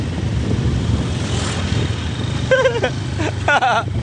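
Motor vehicle engine running steadily, a low rumble under road and wind noise from travelling on the road. Brief bits of a voice come in near the end.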